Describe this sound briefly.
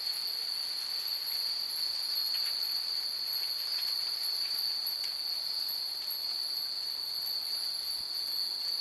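Many furin wind chimes tinkling faintly and irregularly in a light breeze, over a loud, steady high chirring of insects.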